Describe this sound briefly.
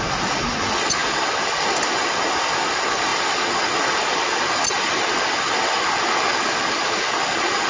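MAP gas torch burning with a steady hiss, sped up, broken by three sharp clicks.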